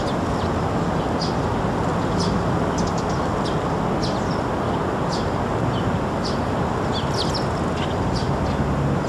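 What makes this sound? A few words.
sparrow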